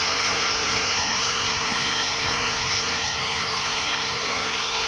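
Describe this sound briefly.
Sound decoder (ESU LokSound) of a Bemo model Rhaetian Railway electric locomotive playing running sound through its small speaker.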